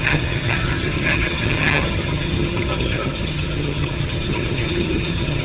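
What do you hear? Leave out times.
Chairlift ride.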